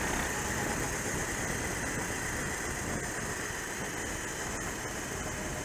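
Racing kart engine running at low revs, picked up by the kart's onboard camera, under a steady rushing noise.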